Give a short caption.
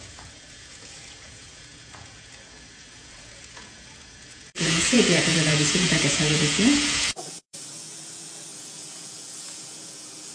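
Spiced onion-tomato masala for a fish curry sizzling in hot oil in a pan as hot water goes in.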